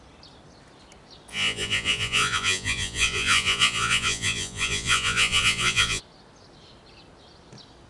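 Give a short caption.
Damascus kitchen knife blade being ground on a whetstone with rapid back-and-forth strokes.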